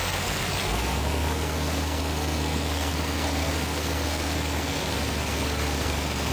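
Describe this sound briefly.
Concrete mixer running while wet concrete slides down its chute and drops through a steel grate into a hopper: a steady rushing noise over a low engine hum that shifts in pitch several times as the engine speed changes.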